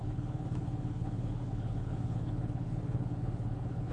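Steady low hum of a running car, heard from inside its cabin.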